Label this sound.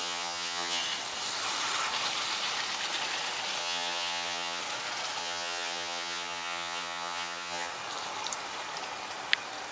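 frying oil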